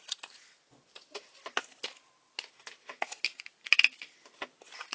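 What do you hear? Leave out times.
Hardcover notebooks being handled: a quick string of faint taps, clicks and paper rustles as they are picked up, held up and set down.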